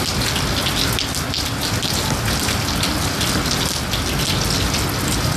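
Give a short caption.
Steady rain falling: an even hiss with scattered louder drops ticking through it.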